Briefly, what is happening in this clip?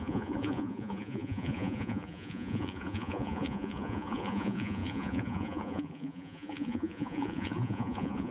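Muffled underwater gurgling and bubbling heard through a submerged camera: a scuba diver's exhaled bubbles and water moving around the housing. It is a dense, steady rush with a few brief dips.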